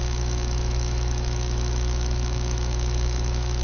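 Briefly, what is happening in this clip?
Steady low electrical hum under a constant high-pitched hiss: the background noise of the recording setup, with no distinct events.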